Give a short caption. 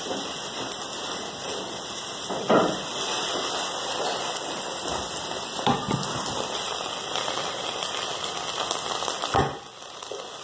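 Ribs frying in a sticky glaze in a frying pan: a steady sizzle.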